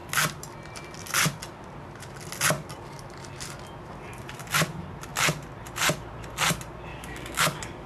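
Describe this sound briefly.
Cleaver chopping garlic chives on a round wooden chopping block.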